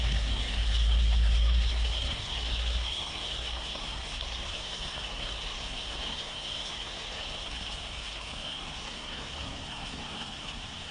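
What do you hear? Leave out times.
Minced pork and tomato chilli sauce sizzling and simmering in a wok: a steady hiss like rain.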